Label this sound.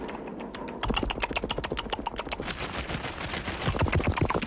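falling coconuts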